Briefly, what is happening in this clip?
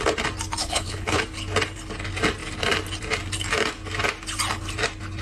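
Hard clear ice being bitten and chewed: a dense, irregular run of sharp crunches and cracks throughout, over a steady low hum.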